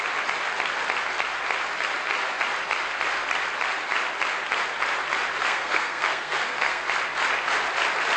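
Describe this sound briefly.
A large hall audience applauding, sustained throughout.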